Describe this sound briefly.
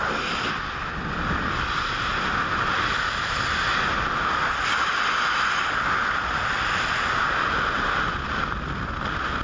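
Loud, steady rush of wind and propeller wash over a helmet camera's microphone at the open door of a small plane.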